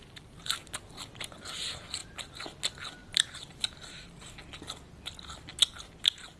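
Close-miked chewing of crunchy food, with many sharp, irregular crunches and crackles.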